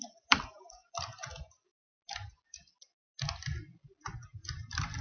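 Computer keyboard keys clicking as code is typed, in irregular keystrokes. There is a pause of about a second in the middle, then a quicker run of keys near the end.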